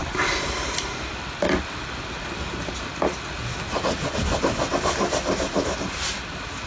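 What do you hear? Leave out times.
Wax crayon rubbed back and forth on thick paper in rapid shading strokes, a soft scratchy rubbing. A few sharp clicks cut in.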